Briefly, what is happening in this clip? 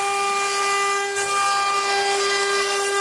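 The two spindles of a two-head CNC wood router running with a steady high whine.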